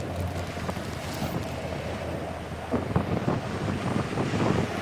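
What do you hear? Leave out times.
Tractor engine running steadily under wind buffeting the microphone, with a plastic big bag rustling as its loops are handled on the loader hook.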